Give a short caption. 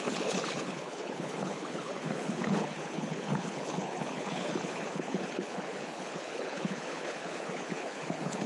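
Fast-flowing river water rushing steadily.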